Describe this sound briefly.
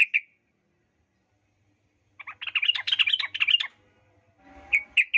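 Yellow-vented bulbul singing in the excited, full-voiced way keepers call 'gacor emosi'.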